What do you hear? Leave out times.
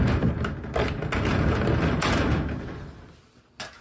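Wooden sliding door unlatched and slid open: a few sharp clicks and knocks from its metal latch and frame.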